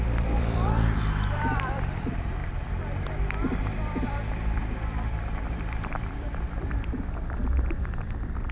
Kanaleneiland Utrecht, The Netherlands - hydro + boat
hydrophones & stereo microphone
17 June 2014